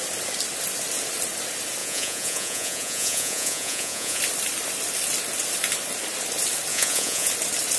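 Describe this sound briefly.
Steady rain falling: an even hiss with the sharp ticks of individual drops striking wet leaves and surfaces.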